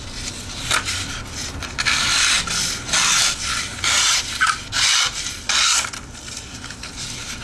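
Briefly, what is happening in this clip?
Knife blade slicing through sheets of paper: a series of short slicing strokes in quick runs with brief pauses between them. This is a paper-cutting test of the edge's sharpness.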